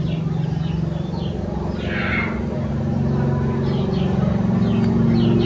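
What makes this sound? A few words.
RC car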